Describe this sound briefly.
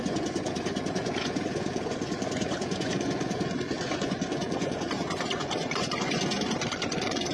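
A small engine idling steadily, with a fast, even chugging pulse.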